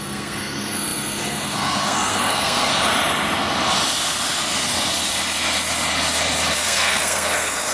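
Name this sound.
model jet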